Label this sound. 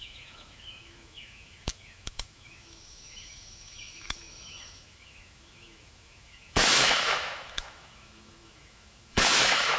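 revolver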